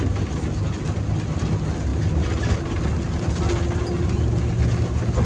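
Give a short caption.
Bus engine and road noise heard from the driver's cab while driving, a steady low drone.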